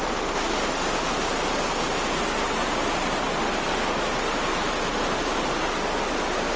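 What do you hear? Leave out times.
Steady, even rushing noise with no distinct events, unchanged across the whole stretch.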